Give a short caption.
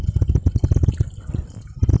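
Muffled water sloshing and irregular low thumps, heard through a camera held underwater as it moves in the pond water.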